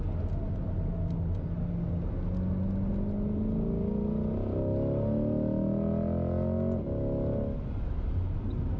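C8 Corvette's V8 heard from inside the cabin at track speed, the engine note rising steadily under hard acceleration out of a corner in third gear. About seven seconds in, a quick upshift into fourth drops the pitch, and the engine pulls on.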